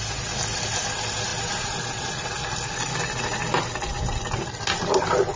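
Water poured from a glass into a pressure cooker of fried dal and spinach, a steady pouring hiss for about three and a half seconds, followed by a few sharp knocks near the end.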